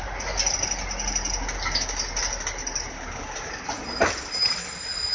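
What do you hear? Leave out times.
Isuzu Erga Mio (PDG-LV234N2) city bus running, heard from on board.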